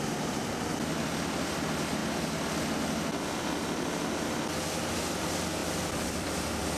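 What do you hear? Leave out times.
Factory processing machinery running steadily, a dense, even mechanical rush with a faint high whine that comes and goes.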